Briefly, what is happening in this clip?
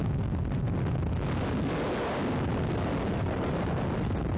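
Motorcycle riding at highway speed.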